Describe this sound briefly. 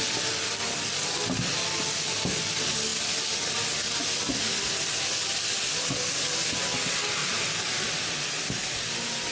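Spinach stir-frying in a very hot non-stick pan.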